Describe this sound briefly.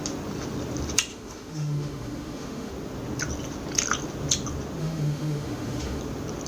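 Close-miked chewing of a sweet, crunchy seedless green grape.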